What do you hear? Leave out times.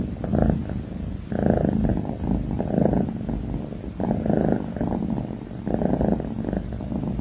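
Abyssinian cat purring softly while being stroked.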